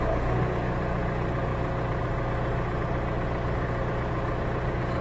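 Heavy equipment engine idling steadily with a low, even hum.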